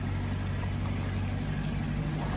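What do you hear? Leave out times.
Bobcat S750 skid steer loader's 85 hp pre-emissions Kubota diesel engine running steadily while the loader drives and turns, its pitch shifting slightly with throttle and load.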